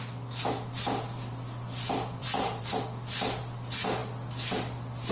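Knife shredding cabbage by hand on a cutting board: about ten crisp chops, roughly two a second, starting about half a second in, over a steady low hum.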